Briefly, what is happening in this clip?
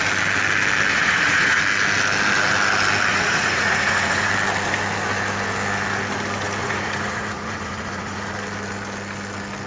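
Märklin H0 model trains running on stamped-steel M-track. First comes a dense rattling clatter of wheels over the rail joints, heard close up from aboard a moving wagon.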